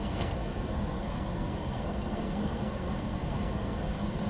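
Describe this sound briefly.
Steady flight-deck noise of a Boeing 737-800 on short final: a constant rush of air with a low hum.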